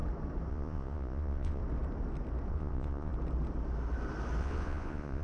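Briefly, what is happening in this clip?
Car driving at speed on a highway, heard from inside the cabin: a steady, loud low rumble of engine and road noise.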